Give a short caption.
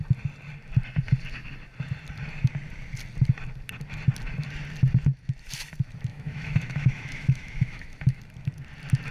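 Skis running through deep powder snow: a steady hiss with a dense run of irregular thumps and knocks as the skis bounce through the turns.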